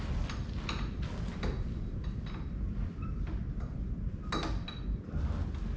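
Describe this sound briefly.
Metal hand tools clinking and tapping against a car's front wheel hub: a string of irregular sharp metallic clicks, some briefly ringing.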